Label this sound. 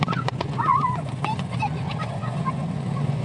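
voice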